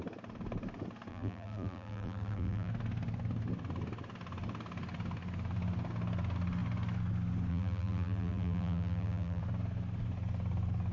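Robinson R22 helicopter's engine and rotor running close by. The sound is uneven at first, then from about halfway settles into a louder, steady low hum.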